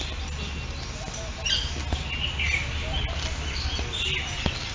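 Birds chirping in short, scattered calls with quick rises and falls in pitch, over a steady low outdoor rumble.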